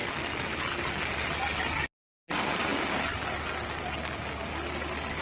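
Steady hiss of rain falling, broken by a short silent gap about two seconds in.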